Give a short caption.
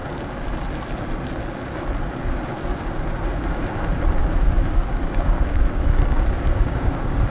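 Wind rushing over the microphone and tyre hiss on a wet road while riding an electric scooter, with heavier low wind buffets swelling several times.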